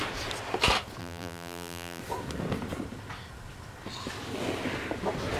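Handling knocks from the camera being moved: one right at the start and another about half a second in, followed by faint, indistinct rustling.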